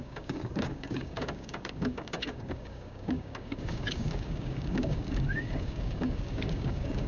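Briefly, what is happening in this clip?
Raindrops tapping on a car's windshield and roof over the low noise of the car driving on a wet road, heard in several separate takes.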